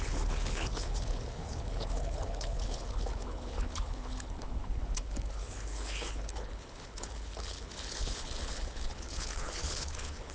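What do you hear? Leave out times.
Close-miked chewing and biting of honey-roasted chicken, with scattered crunches and clicks as the meat is torn and eaten, over a steady low rumble.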